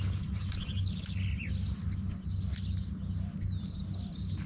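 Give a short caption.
Birds chirping and calling, many short calls one after another, over a steady low hum.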